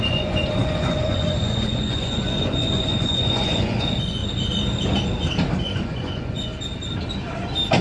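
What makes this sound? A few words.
freight train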